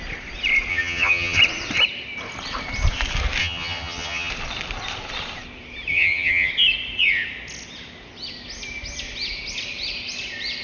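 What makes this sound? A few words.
birds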